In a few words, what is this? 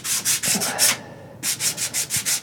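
sandpaper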